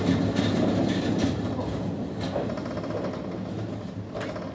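Izuhakone Railway 3000-series electric train slowing to a stop at a station, heard from inside: wheels clack over rail joints, the clacks come further apart, and the running noise gets quieter as it brakes.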